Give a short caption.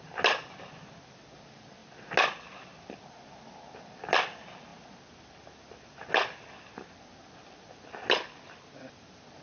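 Fastpitch softball bat striking pitched balls.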